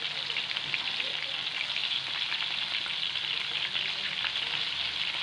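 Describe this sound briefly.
Marinated prawns deep-frying in hot oil in a wok, with a steady dense crackle and sizzle. A perforated metal spatula stirs through them, knocking faintly on the pan a few times.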